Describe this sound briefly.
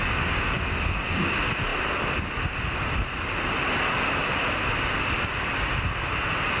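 High-pressure spray from a car-wash wand hissing steadily against a car's body and windows, with a low hum underneath.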